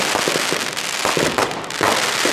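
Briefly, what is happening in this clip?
Consumer fireworks firing a dense, continuous barrage of launches, bangs and crackling bursts overhead.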